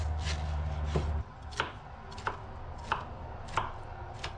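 Knife chopping pineapple on a cutting board, with sharp strikes about every two-thirds of a second. Under the first part runs a low hum that cuts off about a second in.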